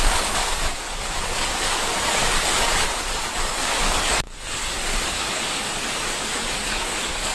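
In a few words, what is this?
stream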